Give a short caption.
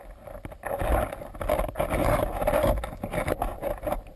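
Underwater sound of carp feeding: irregular clicks and knocks over a murmur of moving water.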